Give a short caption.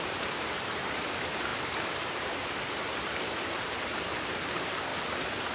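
Mountain stream rushing over rocks and a small cascade, a steady water rush.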